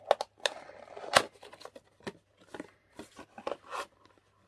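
Small black cardboard box being opened by hand: a run of sharp clicks, snaps and scrapes as the card flaps are worked apart, the loudest snap about one and a half seconds in.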